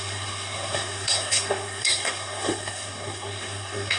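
Metal spoon stirring chopped bottle gourd and masala in a pressure cooker, clinking against the pot about six times, mostly in quick pairs, over a steady low hum.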